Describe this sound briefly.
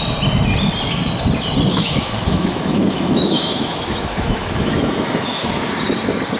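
Several small birds singing, short chirps and trills overlapping throughout, over a low, uneven rumble.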